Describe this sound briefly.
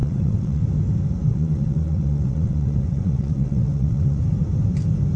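Airbus A350-900 cabin noise during the climb: a steady low rumble of engines and airflow heard from a window seat over the wing.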